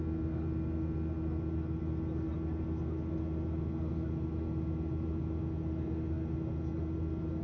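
Cabin noise of a twin-jet airliner in its climb after takeoff, heard from a seat over the wing: the engines and rushing air make a loud, steady drone with a low rumble and a constant hum.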